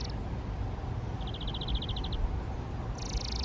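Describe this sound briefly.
Flycatchers calling.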